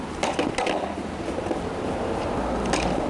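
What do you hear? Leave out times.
Skateboard on asphalt during repeated kickflip attempts: sharp wooden clacks and slaps as the tail pops.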